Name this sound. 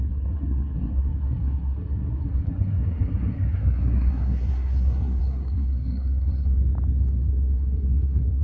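train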